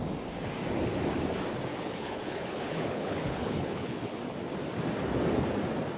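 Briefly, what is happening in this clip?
Waves washing onto a beach.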